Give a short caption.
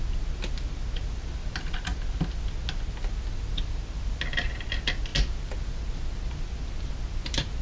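Scattered small clicks and taps of screws and a screwdriver on a metal airsoft gearbox shell as the shell screws are being fitted.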